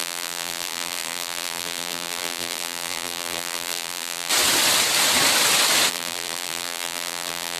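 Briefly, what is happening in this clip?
Small hail and heavy rain pelting a wooden deck and railing: a dense, steady hiss with many sharp ticks of hailstones striking all through.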